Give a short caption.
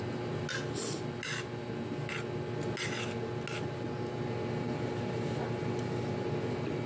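Metal spoon clinking and scraping against a ceramic plate as rice is scooped up, in sharp single clinks.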